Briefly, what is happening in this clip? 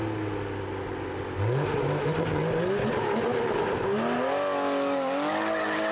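Classic Porsche 911's air-cooled flat-six idling steadily with small blips of throttle.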